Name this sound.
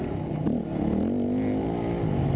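dirt bike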